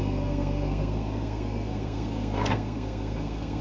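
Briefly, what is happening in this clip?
Diesel engine of a JCB 3DX backhoe loader running steadily as it works.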